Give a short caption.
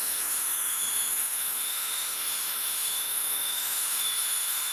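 Electric drill spinning a red abrasive wheel against carved wood: a steady motor whine over the hissing scrub of the wheel on the wood, its pitch wavering slightly as the wheel is worked into the carving.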